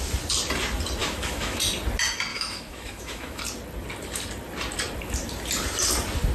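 Metal spoons and chopsticks clinking and scraping against bowls on a metal tray as food is scooped up and eaten, with scattered sharp clicks.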